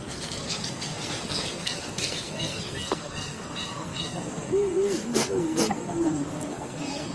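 Outdoor ambience: a steady high insect drone, with a run of short bird-like chirps in the middle. About four and a half seconds in, a brief wavering voice-like call is heard, along with a sharp click or two.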